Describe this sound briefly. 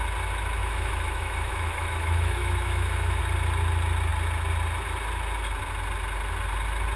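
Vehicle engine and road noise heard from inside the moving vehicle.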